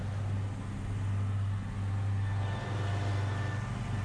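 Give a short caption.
Massey Ferguson 6180 tractor's straight-piped six-cylinder diesel running steadily under load while driving disc mowers.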